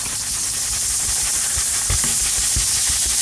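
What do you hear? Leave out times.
Fizzing hiss of a Coke, vinegar, baking soda and Mentos mixture bubbling in a bowl as it gives off carbon dioxide, growing a little louder.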